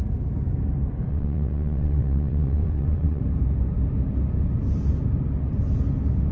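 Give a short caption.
Road noise inside a moving car's cabin: a steady low rumble of engine and tyres while driving.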